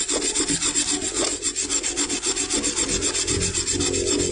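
Knife blade scraping a piece of bamboo in quick, even strokes, about eight a second. The bamboo is being shaved thinner, to the point where it turns soft and can sound like a muntjac fawn's call.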